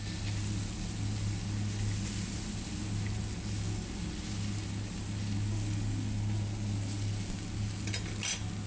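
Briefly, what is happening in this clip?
Paneer cubes shallow-frying in ghee on a tawa, sizzling steadily.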